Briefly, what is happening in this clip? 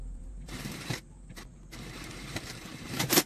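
Cotton fabric handled at a sewing machine: rustling and scraping as it is slid out from under the presser foot.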